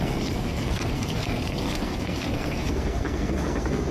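Footsteps on paving stones, irregular short clicks over the steady hum of a busy city street.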